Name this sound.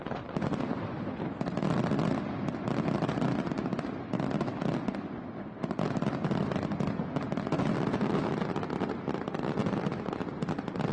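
fireworks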